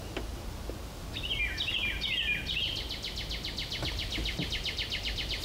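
A songbird singing faintly: three quick down-slurred whistles, then a fast even run of short high notes, about five a second.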